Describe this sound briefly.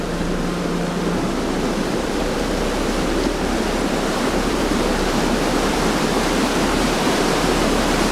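Waterfall.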